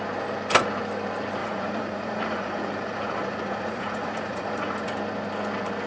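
Lathe running steadily at slow speed with an off-centre cast iron wheel turning, as a twist drill in the tailstock chuck starts a pilot hole; the speed is kept low because the wheel is out of true. A single sharp knock about half a second in.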